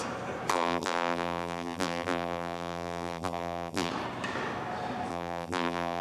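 Tennis ball being hit back and forth with rackets and bouncing on an indoor court: a series of sharp pops, the loudest pair about a second in, then single hits every second or two.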